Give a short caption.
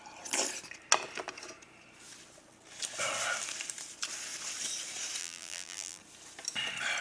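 Close-miked eating sounds: a spoon and chopsticks clink against glass and ceramic bowls, soup is slurped in a few longer noisy bursts, and there is wet chewing of rice, beef and sausage.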